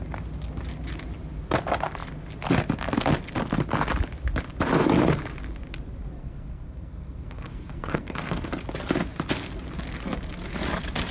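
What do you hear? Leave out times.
Crunching, crinkling steps on crusted snow, in two spells with a pause between, over a steady low hum.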